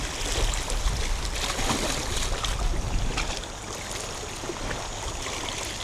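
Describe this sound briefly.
Small waves washing onto a sandy beach, with wind buffeting the microphone.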